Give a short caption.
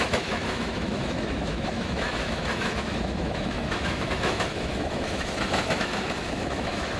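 Freight cars rolling past close by, their steel wheels clattering over the diamond crossing and rail joints in repeated clusters of heavy knocks over a steady rumble.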